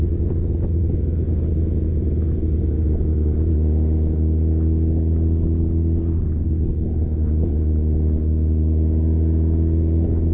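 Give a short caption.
Honda CBX 750 cafe racer's engine running under way, with wind rush.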